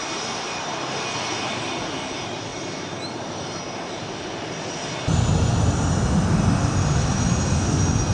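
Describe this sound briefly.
Twin General Electric F404 turbofans of an F/A-18D Hornet taxiing: a steady jet whine with thin high-pitched tones over a rush of exhaust noise.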